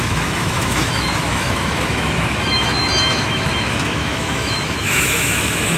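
Roadside traffic noise: a steady low engine hum under a rushing noise, with a brief hiss about five seconds in and a short drop-out just after it.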